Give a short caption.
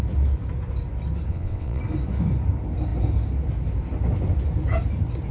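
Running noise inside a CrossCountry High Speed Train (InterCity 125) coach on the move: a steady low rumble of wheels on rail.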